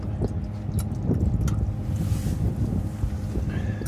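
Hands working a plastic union nut on hot tub heater plumbing loose, with irregular clattering and scraping, over a steady low hum and wind on the microphone.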